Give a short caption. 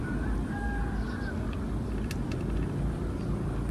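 Steady low rumbling outdoor background noise, with a few faint short high chirps over it.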